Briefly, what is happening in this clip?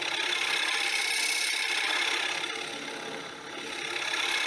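Carbide-tipped woodturning tool cutting across the face of a spinning wooden blank on a lathe: a hissing scrape in four long passes, three of which end abruptly. The cuts are smoothing away rough, torn end-grain patches.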